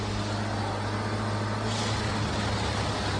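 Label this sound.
diesel engine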